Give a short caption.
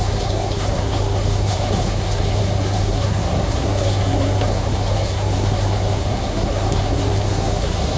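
Washing machine droning with a low hum that swells and fades slowly, layered with the steady rush of a running shower and faint ticks of rain.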